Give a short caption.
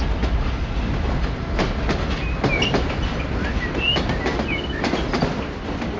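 Diesel locomotive train sounds.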